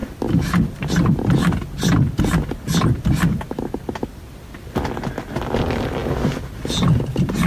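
Accelerator pedal of a Chrysler being pumped by a bare foot with the engine off: faint, rhythmic clicks and creaks from the pedal and throttle linkage, about two a second, with a short lull midway. The pumping primes the carburettor for a cold start.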